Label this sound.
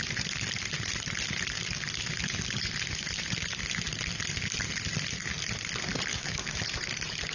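floodwater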